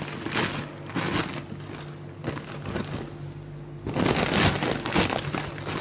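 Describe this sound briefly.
Plastic bread bag crinkling and rustling as it is handled, opened and a slice is pulled out.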